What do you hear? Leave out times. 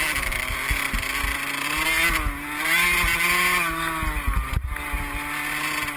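Motocross bike engine heard from a helmet camera, revving up and down as the bike is ridden hard, with wind buffeting the microphone.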